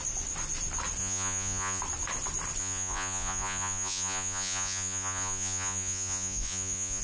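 Whiteboard duster rubbed across a whiteboard in short, irregular strokes, heard as scattered brief scrubbing sounds over a steady high-pitched whine and a low hum.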